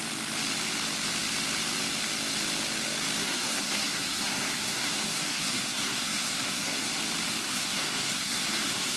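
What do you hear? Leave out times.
Avro Lancaster's four Merlin V12 piston engines running together on the ground, all four propellers turning, in a loud, steady drone that holds the same pitch throughout.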